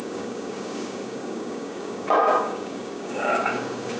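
Land Rover 300Tdi aluminium timing cover knocking against the engine block as it is offered up: a single sharp metallic knock with a short ring, a little over two seconds in, over a faint steady hum.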